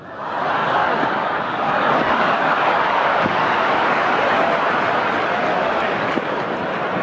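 Tennis crowd applauding and cheering in reaction to a trick shot, starting about half a second in and holding steady.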